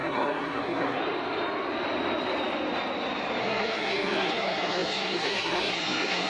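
Three Kawasaki C-1 military transports passing overhead in formation, their twin turbofan engines giving a steady loud rush with a high whine that slowly falls in pitch as they go by.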